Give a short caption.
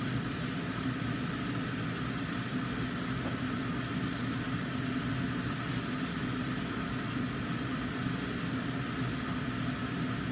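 Kitchen range hood exhaust fan running with a steady hum, over mackerel frying in a covered wok.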